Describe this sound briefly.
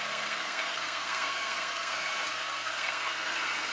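Circa-1948 Gorton 8-1/2D milling machine running.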